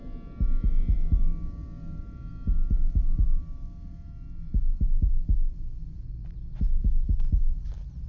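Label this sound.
film soundtrack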